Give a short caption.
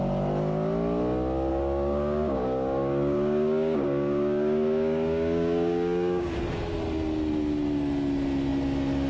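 Aprilia RSV4 1000 RF's V4 engine at racing speed.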